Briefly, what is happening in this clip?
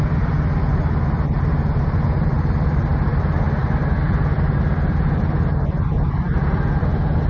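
Kenworth semi tractor's diesel engine idling, a steady low drone that holds even throughout.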